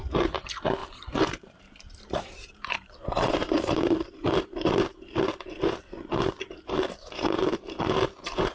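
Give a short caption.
Close-miked eating: a person chewing food with crisp crunching bites and wet mouth sounds, in quick, irregular strokes, picked up by a clip-on microphone.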